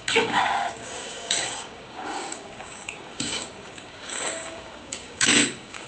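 Spoon and fork scraping and clinking against plates while stir-fried instant noodles are eaten and slurped. A single short, loud sound comes about five and a half seconds in.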